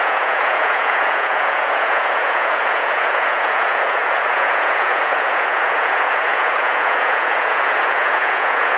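Mountain stream rushing over rocks in a small cascade, a steady, even rush of whitewater right by the microphone.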